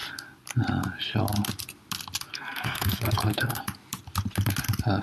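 Typing on a computer keyboard: quick, irregular runs of keystroke clicks as words are typed.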